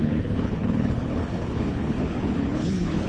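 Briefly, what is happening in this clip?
Two-stroke motocross bike engine ridden hard.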